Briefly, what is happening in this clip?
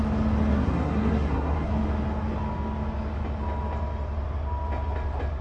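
Dr20 diesel locomotive's engine running steadily as it passes and moves away, its low drone fading throughout. A few faint clicks of the wheels over rail joints come along the way.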